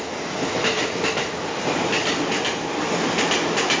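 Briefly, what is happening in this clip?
E231-1000 series electric train departing.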